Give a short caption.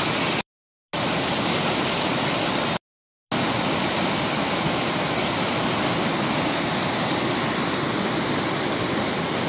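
River water rushing over rocks in rapids: a steady, loud rush.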